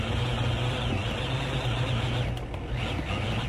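Small electric food processor running steadily, its motor chopping raw meat into small pieces.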